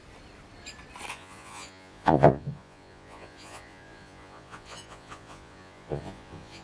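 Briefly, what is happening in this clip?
Large kitchen knife slicing green peppers on a wooden log-slice cutting board.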